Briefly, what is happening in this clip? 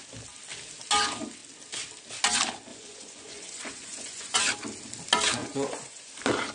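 A spatula stirring and scraping green beans and tofu around a wok as they stir-fry.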